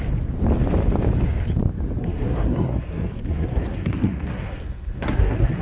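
Wind buffeting the microphone of a helmet camera on a descending hardtail mountain bike, with the tyres rolling over a dirt trail and the bike rattling over bumps.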